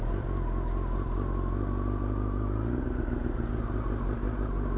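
Kawasaki Ninja ZX-10R's inline-four engine running smoothly at low revs as the bike pulls away slowly, its note shifting slightly about three seconds in.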